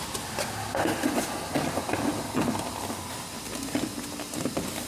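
A metal spoon tapping and scraping against the containers as spoonfuls of sour cassava starch are scooped and tipped into a glass dish: a run of light, uneven clinks, the sharpest about a second in.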